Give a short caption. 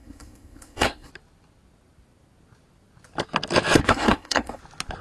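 Airsoft gunfire.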